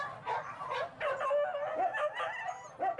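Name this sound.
dog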